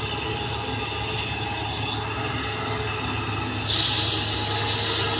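Heavy diesel machinery running steadily with a deep drone. About three and a half seconds in, a loud hiss lasts for about a second and a half.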